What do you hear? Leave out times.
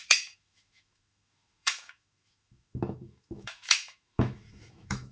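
Heckler & Koch P30 pistols and a pistol magazine being handled and set down on a padded mat: a few sharp clicks of metal and polymer parts.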